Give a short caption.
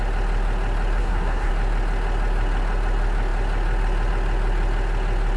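Cummins DMF14HZ diesel engine of a KiHa 47 railcar.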